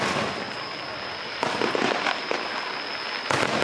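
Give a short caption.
Aerial firework shells bursting one after another: about five heavy booms, each dying away, with crackling between them.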